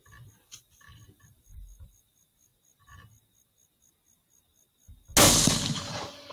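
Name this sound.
gunshot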